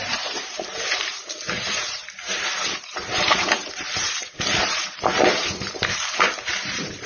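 Hands mixing and kneading a thick, wet batter of ground banana flower and chana dal in a plastic bowl to work the salt through. It makes irregular mashing and rustling strokes, with one louder stroke a little past the middle.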